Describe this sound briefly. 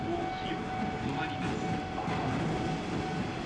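Hanshin 1000 series electric train's Mitsubishi IGBT-VVVF inverter and traction motors whining as the train changes speed along a platform.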